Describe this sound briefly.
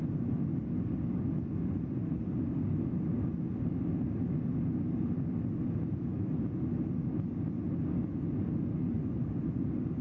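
Steady engine and airflow noise inside the cabin of a Boeing 747 in its climb after take-off: an even, low-heavy noise that does not change.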